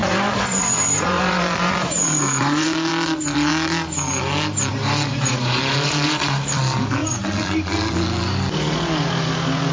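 Off-road 4x4 race car engines revving hard, the pitch rising and falling again and again as the drivers work the throttle.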